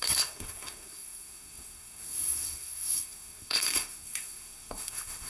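A pencil handled on a wooden desk: two sharp clicks with a short metallic-sounding ring, about a third of a second in and near four seconds in. Between them a soft pencil scratch on paper while a circle is drawn.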